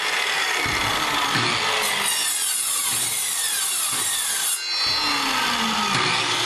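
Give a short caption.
Porter-Cable circular saw cutting through OSB, the motor's whine dipping and recovering under load.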